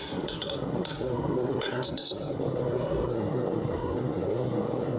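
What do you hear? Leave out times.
Hand hammer striking a hot hex steel bar on an anvil.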